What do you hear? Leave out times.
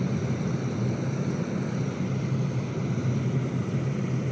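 Cabin noise on the upper deck of a moving Volvo B11RLET Plaxton Panorama double-deck coach, its six-cylinder diesel engine and the road noise making a steady drone.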